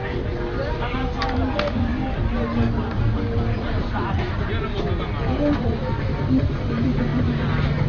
英才觀光夜市, Miaoli City - Walking in the night market
Walking in the night market